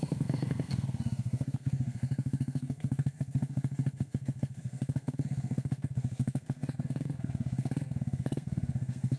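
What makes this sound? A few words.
motorcycle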